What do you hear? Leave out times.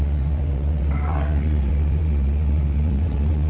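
Steady, loud low drone of a moving vehicle's engine and road noise.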